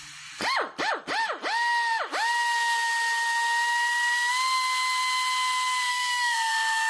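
Pneumatic die grinder with a carbide burr, used to relieve the oil hole of a VW crankshaft main bearing so it lines up with the case's oil galley. It is blipped about five times in quick succession, each a short whine that rises and falls, then held at full speed as one steady high whine with an air hiss for about four and a half seconds before it shuts off and winds down.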